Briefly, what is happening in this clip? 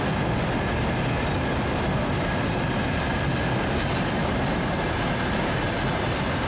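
Freight train wagons running past at speed: a loud, steady rumble of steel wheels on rails.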